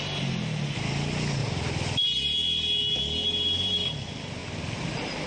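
Car engine running and revving as the car wades through floodwater, with water sloshing around it. About two seconds in, the sound changes abruptly and a steady high-pitched beep sounds for about two seconds over the water noise.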